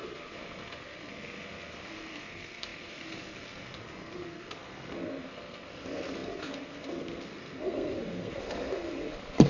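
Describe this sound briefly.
Homing pigeons cooing over and over.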